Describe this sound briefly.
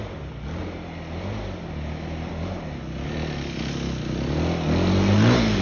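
Dirt bike engine revving hard and easing off again and again as it is ridden off-road.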